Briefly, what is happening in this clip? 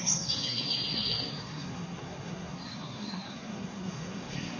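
Birdsong: sharp high chirps and a short buzzy trill.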